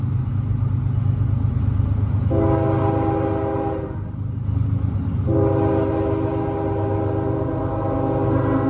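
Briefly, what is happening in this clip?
Diesel freight locomotive's air horn sounding a grade-crossing warning as the train nears and passes: a long blast, a short one and a final long one, over a steady low rumble.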